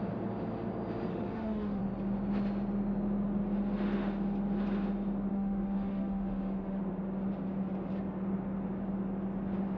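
Dennis Dart SLF single-deck bus heard from inside the saloon while under way: a steady engine drone whose note shifts about one and a half seconds in and then holds steady, with a few brief rattles over it.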